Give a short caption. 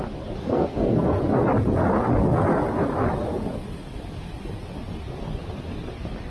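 Wind buffeting the microphone.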